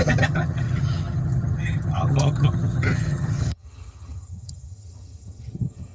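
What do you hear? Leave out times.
Low steady drone of a vehicle's engine and tyres on a dirt road, heard from inside the cab.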